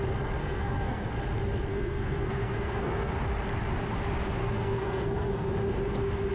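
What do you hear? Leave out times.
Wind noise on a GoPro's microphone while cycling along a road, with a steady hum under it. Cars pass by a few times.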